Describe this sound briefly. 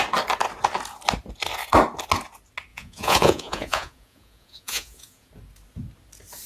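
Slime squeezed out through the neck of a rubber balloon onto foam-bead bricks.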